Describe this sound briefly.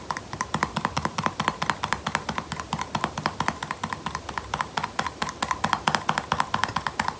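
Fast fingernail tapping on the aluminium screw-top lid of a small glass jar: a rapid, steady run of light clicks with a short metallic ring.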